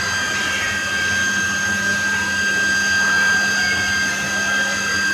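A running machine's steady hum with several constant high-pitched whining tones.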